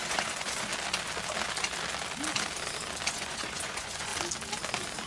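Rain falling, many small drops ticking on a surface over a steady hiss.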